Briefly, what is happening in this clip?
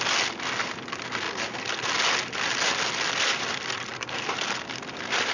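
Thin plastic shopping bags rustling and crinkling as they are pulled out of a larger plastic bag and handled, with irregular crackles, a few of them louder.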